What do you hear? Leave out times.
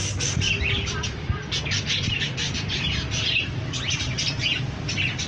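Small birds chirping: a dense, continuous run of short high chirps.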